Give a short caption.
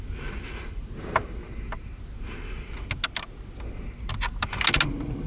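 Saab's dashboard switches and buttons clicking as they are pressed one after another: scattered single clicks.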